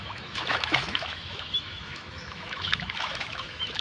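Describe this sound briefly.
Hooked channel catfish thrashing and splashing at the water's surface while it is reeled in toward the boat.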